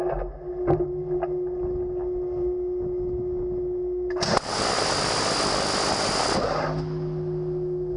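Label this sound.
rotary cannon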